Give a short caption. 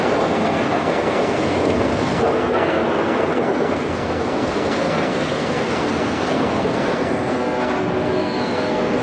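A Geister Rikscha dark-ride car running steadily along its track: a continuous rolling rumble and rattle from the ride vehicle.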